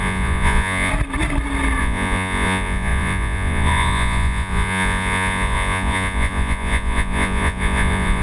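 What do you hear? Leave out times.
Vaterra Twin Hammers radio-controlled rock racer driving over pavement, its motor whine rising and falling in pitch as it speeds up and slows, over heavy rumble from the onboard camera mount.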